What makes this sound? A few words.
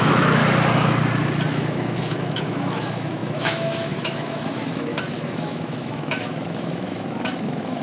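frying pancake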